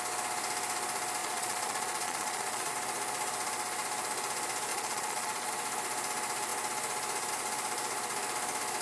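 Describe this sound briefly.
Film projector running: a steady mechanical rattle and whir with a constant tone, unchanging throughout.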